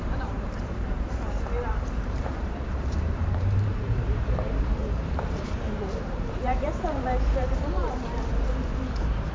bochum, schauspielhaus, square
audience approaching the theatre.
recorded june 23rd, 2008 before the evening show.
project: "hasenbrot - a private sound diary"